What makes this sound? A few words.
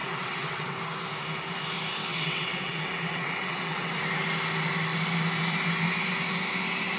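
jet engine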